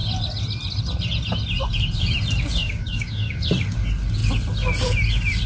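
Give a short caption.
Chickens calling in a coop: a faint, dense run of short high chirps throughout, with now and then a lower call.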